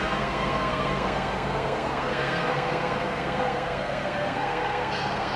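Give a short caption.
A siren wailing, its pitch rising and falling in slow, uneven sweeps several times.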